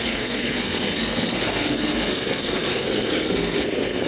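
Crickets and other night insects calling, a steady high-pitched trilling.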